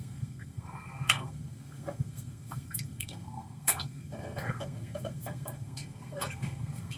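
Scattered soft clicks, taps and rustles from a person signing, his hands meeting each other and his sleeves moving, over a steady low hum. Two sharper clicks stand out, one a little before one and a half seconds in and one just after three and a half seconds in.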